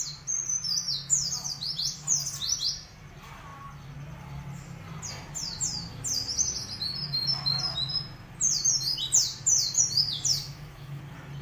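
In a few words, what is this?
white-eye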